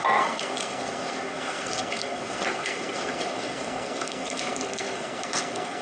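A wooden spatula stirring broth in a stainless steel skillet: liquid sloshing and dripping, with light taps of the spatula on the pan. There is one sharp knock about half a second in.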